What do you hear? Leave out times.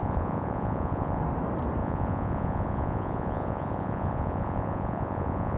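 Steady low outdoor rumble of wind and distant harbour noise, with no distinct events.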